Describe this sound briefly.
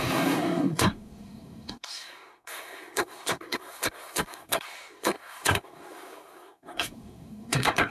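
Small metal magnetic balls clicking and clacking as they snap together and are pulled apart, in quick irregular sharp clicks. In places, slabs of balls shifting against each other give a softer rattling scrape.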